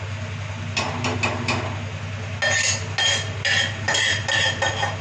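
Stainless-steel kitchen utensils and pots knocking together: a few light taps, then a quick run of loud, ringing metal clanks from about halfway in. A steady low hum runs underneath.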